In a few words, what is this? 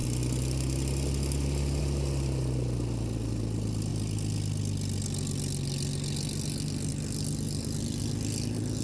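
aircraft engine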